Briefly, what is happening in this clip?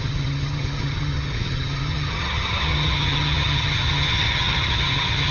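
Stand-up jet ski engine running at speed, its pitch rising and falling with the throttle, over wind and water spray noise.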